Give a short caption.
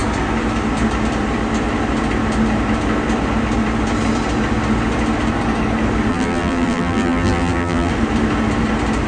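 Pinacho SP/250 lathe running with the carriage traversing the bed under power longitudinal feed, the feed direction just reversed: a steady machine hum with a few faint ticks.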